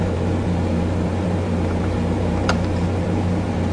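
Steady low electrical hum, like a fan or mains hum, with a faint click about two and a half seconds in and another near the end.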